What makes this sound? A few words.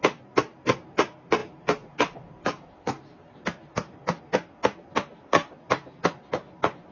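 pop-it toy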